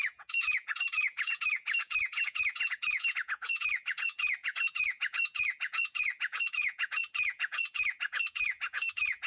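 Female grey francolin calling: a loud, unbroken run of sharp, high falling notes, about five a second, that stops abruptly near the end.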